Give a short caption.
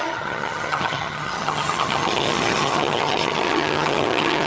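A train passing close by at speed, with a steady rumble and rattle of wheels on the rails.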